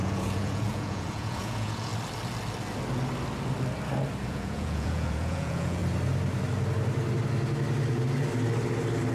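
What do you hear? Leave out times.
Classic cars and vintage pickup trucks driving past one after another, each engine's note shifting as one car follows the next.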